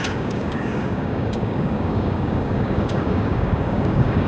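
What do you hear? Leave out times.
Gulls calling a few times.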